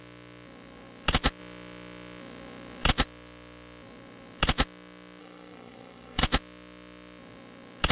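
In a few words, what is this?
slot machine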